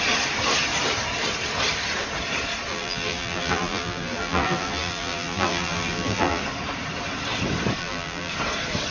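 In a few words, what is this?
steam train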